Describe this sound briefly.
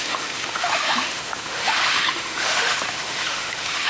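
Shallow lake water splashing and trickling in small irregular splashes as a small child crawls and paddles her hands through it over a pebble bottom.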